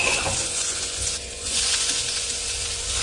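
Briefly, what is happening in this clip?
Food frying in hot oil in a stainless steel kadai, with a steel ladle scraping and clinking against the pan.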